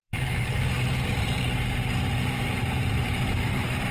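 Light aircraft's propeller engine droning steadily under a loud rush of wind, heard from inside the cabin with the door open; it cuts in suddenly just after the start.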